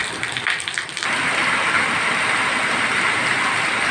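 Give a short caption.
Heavy monsoon rain.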